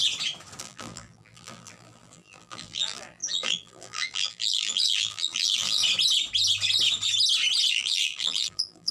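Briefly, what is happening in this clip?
Javan mynas calling in fast runs of short, high notes.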